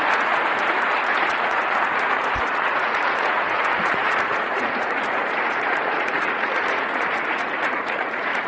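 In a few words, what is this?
applause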